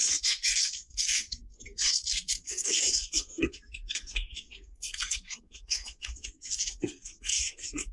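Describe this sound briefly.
Close-up eating sounds.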